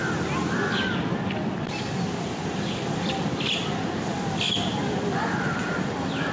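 Birds calling on and off, short wavering calls and a few brief higher squawks, over steady background noise, with one sharp click about one and a half seconds in.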